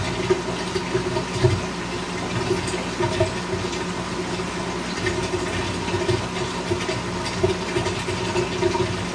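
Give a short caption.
Large aquarium's pump and circulating water: a steady hum under continuous trickling water, with a few faint ticks and splashes.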